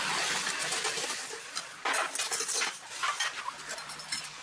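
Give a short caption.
Scattered sharp metal clicks and clinks as the headlight trim ring and retaining ring are worked loose and the sealed-beam headlamp is lifted out of a 1940s Chevrolet's headlight bucket, over a faint steady hum.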